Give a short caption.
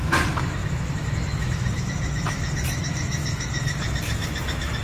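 Night insects, crickets by their sound, trilling in high, pulsing chirps over a steady low rumble.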